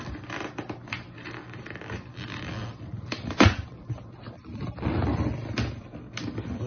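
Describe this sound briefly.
Fingernails scratching and picking at packing tape on a cardboard box: a run of small irregular scrapes and ticks, with a few sharp clicks.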